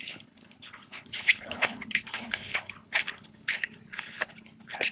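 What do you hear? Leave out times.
Water splashing and dripping in irregular bursts as hands scoop lake water at the shoreline and let it run off, with a few sharp clicks among the splashes.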